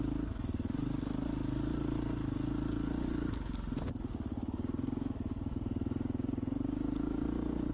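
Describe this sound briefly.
KTM 350 EXC-F's single-cylinder four-stroke engine, with an FMF exhaust, running at low speed on tight trail.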